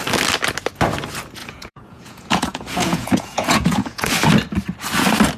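Rummaging noise: a plastic bag and clothes being shifted, then a plastic storage drawer handled and spray cans knocked about inside it. A run of rustles, thunks and clatters, with a short lull about one and a half seconds in.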